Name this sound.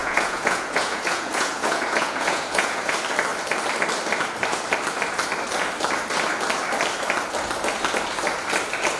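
applause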